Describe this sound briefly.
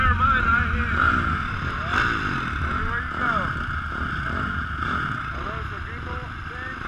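Several dirt-bike engines running together on a motocross start line, idling with pitch rising and falling now and then as throttles are blipped, with voices talking around them.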